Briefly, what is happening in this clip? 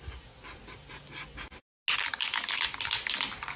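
Aerosol spray-paint can being shaken, its mixing ball rattling in quick, uneven clicks.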